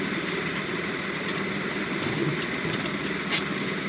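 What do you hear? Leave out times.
Window air conditioner running, its blower giving a steady, even whir.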